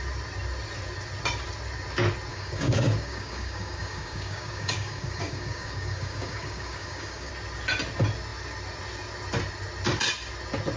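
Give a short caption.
Dishes and cutlery clattering and clinking as they are handled at a kitchen sink.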